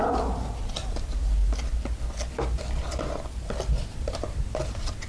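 Hockey trading cards being sorted by hand through a stack: faint, light flicks and clicks of card edges at irregular intervals.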